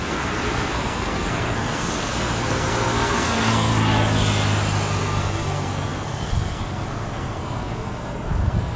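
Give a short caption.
Road traffic with one motor vehicle passing.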